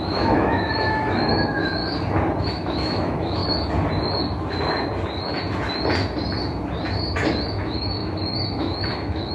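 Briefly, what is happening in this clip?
Pigeon squabs peeping in a fast, regular high-pitched rhythm as the parent pigeon feeds them beak to beak in the nest.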